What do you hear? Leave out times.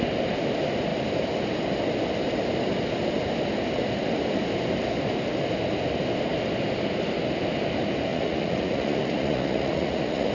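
Steady rushing of river water over a riffle, an even unbroken noise.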